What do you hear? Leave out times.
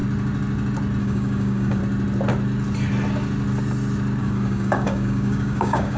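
Sharp clicks and snaps of hand-tool work on PEX water line as a piece is trimmed off.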